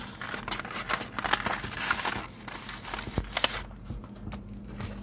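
Plastic blister tray and cardboard box of a Pokémon TCG theme deck crinkling and clicking as they are pulled apart by hand, with a run of sharp crackles in the middle.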